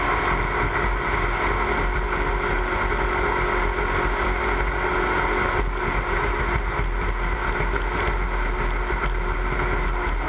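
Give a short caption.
Race jet boat's engine running hard at speed, a steady, loud note over the rush of water.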